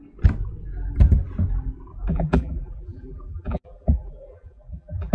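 Irregular computer mouse and keyboard clicks with soft knocks, about ten in all, spread unevenly: the presenter working the computer to move on to the next slide.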